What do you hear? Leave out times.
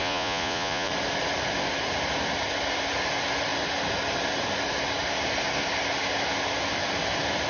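Hand-held hair dryer running steadily, a constant rush of blown air over a faint, even motor hum.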